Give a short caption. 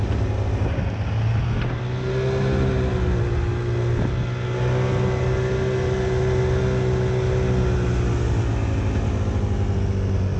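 Snowmobile engine running steadily while riding.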